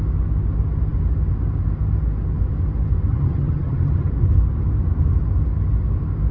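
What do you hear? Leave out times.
Steady road noise inside a Mercedes-Benz car cruising at motorway speed.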